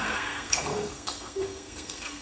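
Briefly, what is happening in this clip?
Metal spoons and chopsticks clinking against the hot pot and dishes in a scatter of sharp clicks.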